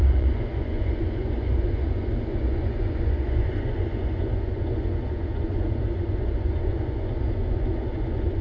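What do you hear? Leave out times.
Car engine idling at a standstill, a steady low rumble heard from outside at the front of the car.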